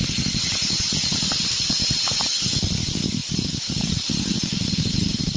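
DeWalt 20V cordless drill running as its bit bores drainage holes through the bottom of a plastic tote bin. It stops for a moment a few times around the middle.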